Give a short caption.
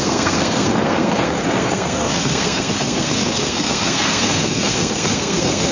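Motorcycle engine running steadily while riding along the road, mixed with wind and road noise.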